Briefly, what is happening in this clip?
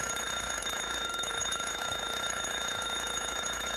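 Alarm clock ringing steadily without a break, a high, unchanging ring.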